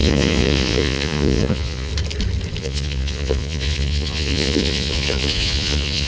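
Steady hiss with a low rumble and scattered small clicks: drift trikes' hard plastic wheels rolling and sliding on asphalt, mixed with wind on the microphone.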